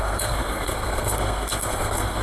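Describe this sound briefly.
Close-miked eating sounds: wet chewing and mouth clicks as a woman eats rice and side dishes with her fingers.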